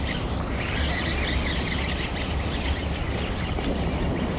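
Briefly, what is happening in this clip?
Steady low wind rumble on the microphone out on open water.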